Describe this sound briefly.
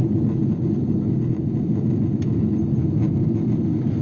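Steady, low-pitched cabin noise inside a Boeing 777-300ER airliner in flight: the hum of its GE90 jet engines mixed with the rush of air past the fuselage.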